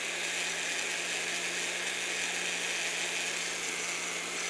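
Black+Decker countertop blender running steadily at full speed, its motor hum under the whir of the blades chopping frozen bananas, spinach and mint in almond milk into a smooth shake.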